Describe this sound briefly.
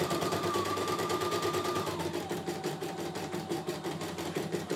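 CNY E900 computerized embroidery machine stitching a design, the needle running at a fast, even rhythm as the embroidery unit moves the hoop.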